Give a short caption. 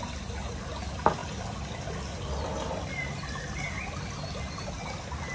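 Water trickling steadily over a low hum, with a few faint high chirps.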